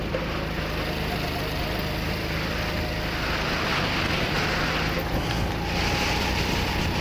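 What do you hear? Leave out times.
Sodi RT8 rental kart's engine running hard through the last corners and onto the straight, with wind rushing over the action-camera microphone.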